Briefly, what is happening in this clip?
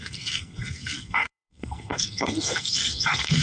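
Stone roller crushing and grinding garlic and dried red chillies on a flat grinding stone (sil-batta): irregular crunching and gritty scraping of stone on stone.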